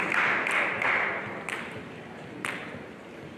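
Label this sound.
applause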